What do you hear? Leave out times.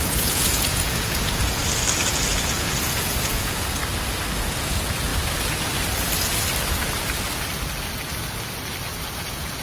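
Wind gusting through autumn trees and rustling their dry leaves.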